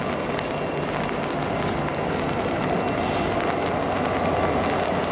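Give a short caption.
Union Pacific freight train rolling past close by in pouring rain.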